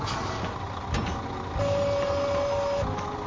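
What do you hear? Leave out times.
Large farm tractor's engine running steadily as it reverses.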